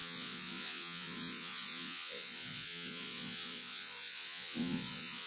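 Onion and dried-prawn masala frying in oil in a pan, sizzling steadily with scattered small crackles and pops.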